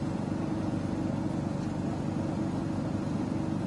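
A parked food truck's motor running at a steady idle: a continuous low rumble.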